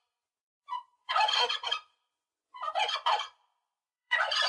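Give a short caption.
Turkey gobbling over and over.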